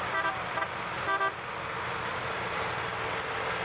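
Tractor diesel engines running under load in a tug-of-war pull, with a vehicle horn tooting a few short times in the first second and a half, the last toot slightly longer.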